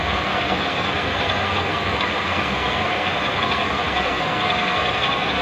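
A steady machine hum, unchanging throughout, with faint steady tones over a hiss.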